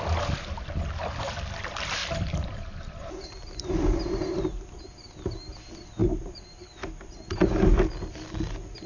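Wind and water noise around a kayak on choppy water, with wind buffeting the microphone. About three seconds in it turns suddenly quieter, and a bird repeats a short chirp about twice a second, with a few louder low calls underneath.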